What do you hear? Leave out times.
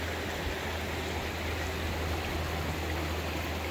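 A stream flowing steadily: a continuous rush of running water.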